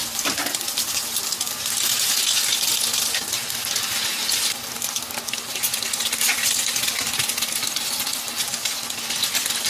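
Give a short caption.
Cubes of rice-flour cake frying in oil in a nonstick pan.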